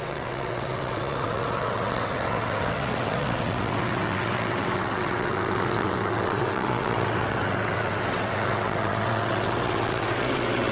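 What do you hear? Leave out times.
Cars driving on a road.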